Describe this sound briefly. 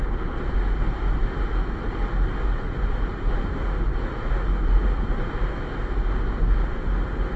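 Steady rush of wind on the microphone and road noise from a motorcycle cruising at steady speed, with a deep rumble beneath that holds even throughout.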